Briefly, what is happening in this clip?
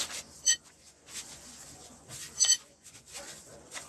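Long thin rolling pin (oklava) working a sheet of dough on a marble slab: a soft rustle of rolling with about four sharp clacks that ring briefly, as the pin knocks against the stone.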